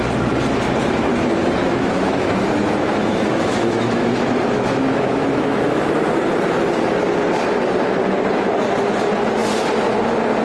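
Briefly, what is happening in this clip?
Vintage R1/R9 New York City subway train pulling out of an underground station: the motors whine, rising slowly in pitch as it gathers speed, over a steady loud rumble with the wheels clacking on the rail joints.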